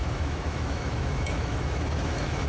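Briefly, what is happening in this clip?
Steady low machinery rumble of a ship's engine room, with a gas torch flame hissing as it heats the bearing on an electric motor's rotor shaft so a puller can draw the bearing off. Sharp metallic clicks come now and then, about ten in all.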